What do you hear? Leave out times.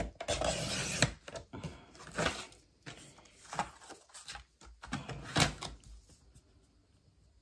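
Cardstock being slid and lined up on a Fiskars paper trimmer.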